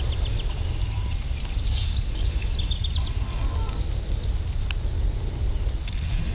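Birds chirping in short, quick trills of high notes over a steady low outdoor rumble.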